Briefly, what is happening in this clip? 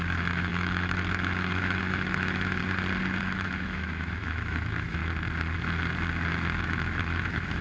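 Arctic Cat snowmobile engine running steadily at trail speed, with track and wind hiss.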